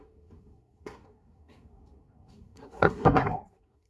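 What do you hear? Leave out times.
Handling noise from a car-stereo wiring harness.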